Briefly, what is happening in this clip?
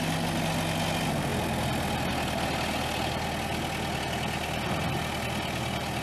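A New Holland 445T/M2 4.5-litre four-cylinder turbo diesel in a 2001 New Holland LB75B backhoe running.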